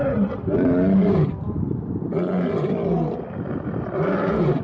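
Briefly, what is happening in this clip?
Male lion roaring: a run of deep roars one after another, each dropping in pitch.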